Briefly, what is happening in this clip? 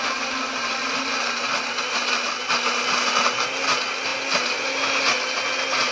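Electric countertop blender running steadily, grinding a thick red chili spice paste.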